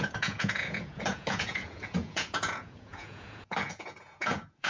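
A comb pulled through freshly washed natural hair, making a run of short scratchy strokes at irregular intervals.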